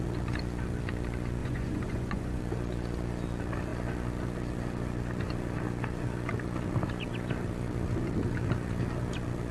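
Wood duck ducklings shuffling in the nest box, their feet and bodies making soft scratches and scattered clicks on the wood and shavings, over a steady low hum.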